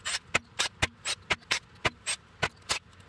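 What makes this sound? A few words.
hand tools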